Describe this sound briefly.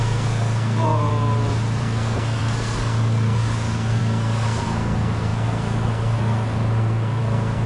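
Motorboat engine running steadily at cruising speed, a constant low drone, over the rush of wind and water past the hull.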